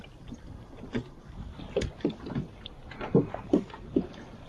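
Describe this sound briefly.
A crab pot being hauled up into a small boat: irregular knocks and splashes of water, with no engine running.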